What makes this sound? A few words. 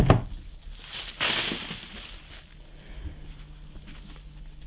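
scuffle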